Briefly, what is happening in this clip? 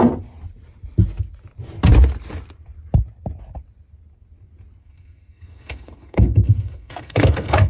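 Junk and debris being handled and shifted: bursts of rustling and scraping with sharp knocks, thunks and small metal clinks, separated by short pauses.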